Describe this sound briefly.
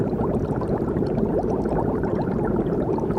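Steady, muffled bubbling and gurgling of an aquarium as heard from inside the tank: a dense crackle of small bubbles over a low, even hiss from the aerator and filter.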